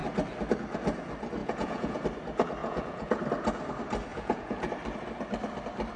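Two acoustic guitars played fast and hard, with rapid percussive strumming and picked notes making a dense, driving clatter of many strokes a second.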